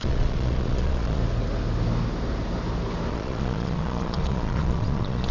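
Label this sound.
engine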